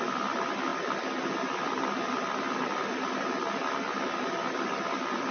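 Drive motor of a DIY HO-scale model railway turntable running steadily as the bridge rotates, a steady hiss with a faint high whine.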